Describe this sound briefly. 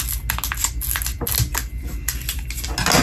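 Foil booster-pack wrapper being snipped open with scissors and handled, with the cards inside being worked out. It makes a string of small crackles and clicks.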